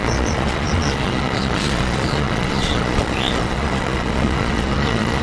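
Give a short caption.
NJ Transit Multilevel double-deck passenger coaches, behind an ALP-46A electric locomotive, passing close by at speed: a steady rush and rumble of steel wheels on the rails.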